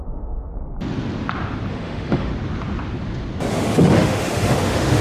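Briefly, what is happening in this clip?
Ford F-350 pickup with a 7.3 Powerstroke diesel smashing through two water-filled 55-gallon drums: a deep rumble of engine and water spray, with scattered clicks of water and debris coming down.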